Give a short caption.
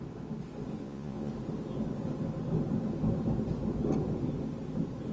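Rolling thunder from a severe thunderstorm.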